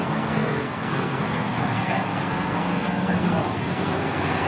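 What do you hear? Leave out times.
A field of Pure Stock race cars running around a short oval, their engines blending into a steady drone, with people's voices over it.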